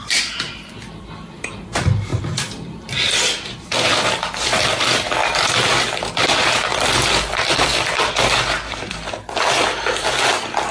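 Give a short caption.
A hand mixing dry, crunchy galeta (oven-dried bread rusk pieces) with ketchup in a plastic tub, giving a dense crackling and clicking.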